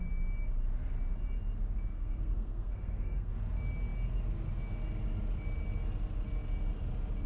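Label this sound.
reversing alarm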